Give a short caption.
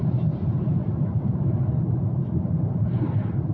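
Steady low rumble and hiss of a jet airliner's cabin in cruise flight, engine and airflow noise heard from a window seat.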